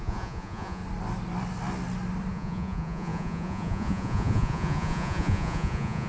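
Diesel intercity coach approaching at low speed, its engine running with a steady low drone that grows louder as it nears.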